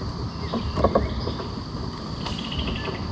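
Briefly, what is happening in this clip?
Riverside ambience of insects.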